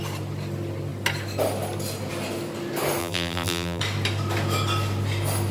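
Buffet dining-room clatter: scattered clinks of dishes and cutlery over a steady low hum.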